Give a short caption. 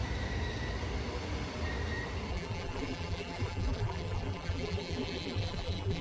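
A red-and-white Lastochka electric multiple-unit train running into the station alongside the platform.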